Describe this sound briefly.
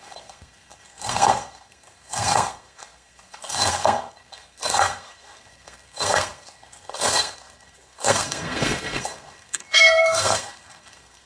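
Knife chopping bok choy on a cutting board.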